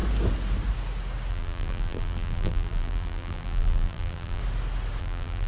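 Range Rover Sport SUV struggling for grip on a loose gravel slope: a steady low engine and drivetrain rumble under a hiss, with scattered crackles of stones under the tyres.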